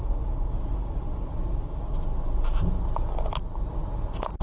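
Car cabin noise as the car rolls slowly: a steady low engine and road rumble, with a few short sharp clicks in the second half.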